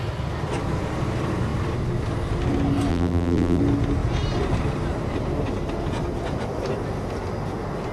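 Railway train running along the track: a steady rumble of wheels on rails with faint clicks. A short steady tone sounds for about a second and a half, about three seconds in.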